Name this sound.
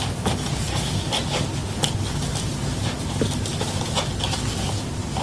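kitten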